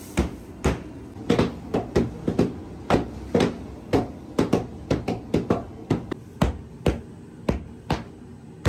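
Several heavy mallets pounding sesame-and-jaggery candy dough on stone slabs, beating it flat. Sharp, irregular knocks from the men striking out of step, about two to three a second and sometimes overlapping, stopping shortly before the end.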